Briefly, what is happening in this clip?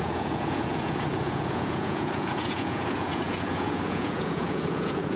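Narrow-gauge diesel locomotive running as it approaches, its engine growing louder.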